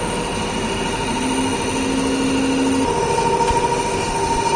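Haas CNC mill spindle driving a 1/8-inch slitting saw through an aluminum block at full depth of cut: a steady machining whine with several held tones. A lower tone joins for about a second and a half in the middle, and the upper tone grows stronger about three seconds in.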